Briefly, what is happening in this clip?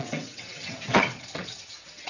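Tap water running into a stainless steel sink and metal basin while cups and dishes are rinsed, with repeated clinks and knocks of the dishes against the basin, several of them sharp and loud.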